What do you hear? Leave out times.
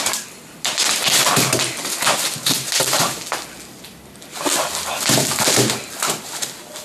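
Bubble wrap crinkling and crackling with rapid clicks as a French bulldog scrambles over it and rubs and presses itself into it, in three spells with short quiet gaps between.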